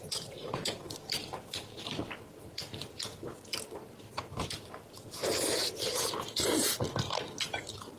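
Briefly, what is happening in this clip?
Close-up eating sounds: chewing and biting braised spicy sheep's head meat.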